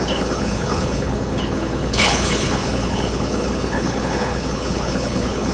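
Cargo ship's engine machinery running steadily with a low, even hum, and a brief hiss about one and a half seconds in.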